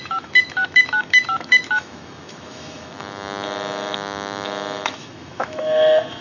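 A GE 6.0 cordless telephone dialing a number in touch-tones: a quick run of about six beeps in the first two seconds. A steady electrical hum on the line follows, ending in a click, and then a busy signal, on-off beeps about once a second, starts a little past halfway. The busy signal comes because the phone has dialed its own line.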